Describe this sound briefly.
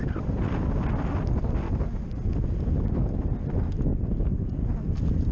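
Wind rushing and buffeting over the microphone of a camera on a bicycle moving at speed on a paved road.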